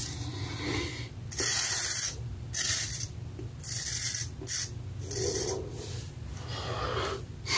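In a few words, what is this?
shaving brush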